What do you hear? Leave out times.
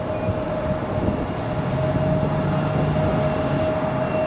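Airliner's engines running steadily, a constant whine over a broad rush of engine noise with no build-up or fade.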